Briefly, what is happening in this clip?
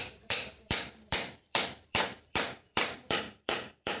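Electric drill boring into wood.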